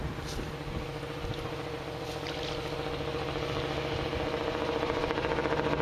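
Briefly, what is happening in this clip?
Engine of a passing motor vehicle.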